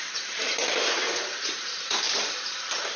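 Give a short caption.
Small battery-powered toy train engine running along plastic track: a steady motor whir with irregular clicks and clatters as it rolls.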